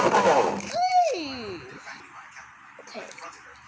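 Beyblade X spinning tops clattering against each other and the plastic stadium, a loud dense rattle for about the first second. A voice follows with one drawn-out falling cry, then only faint rattling.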